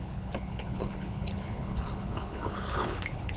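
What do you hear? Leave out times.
Slurping of pho broth and noodles in short bursts, with sharp clinks of bowls and chopsticks, over a steady low hum.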